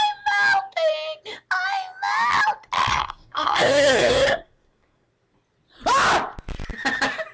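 A boy's wordless vocalising: a run of high, warbling wails and squeals, then a long rough yell about three and a half seconds in. After a second of quiet comes another squeal, with a thump near the end.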